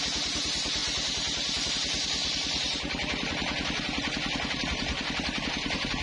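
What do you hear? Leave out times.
Engine-driven homemade circular saw bench running with a fast, even engine beat.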